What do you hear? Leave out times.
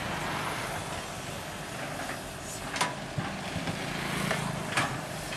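Sumitomo 265 tracked excavator's diesel engine running steadily under load as the machine works in soft, boggy ground.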